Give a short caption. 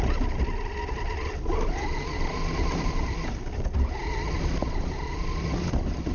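Electric RC truck driving, heard from a camera riding on its body: the motor and gears whine, rising and falling in pitch with the throttle, over a loud rumble and rattle of the chassis on rough ground.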